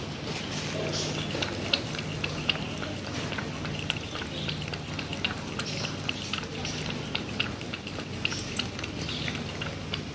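Cat lapping milk from a shallow dish: a quick, steady run of small wet clicks as the tongue flicks into the milk.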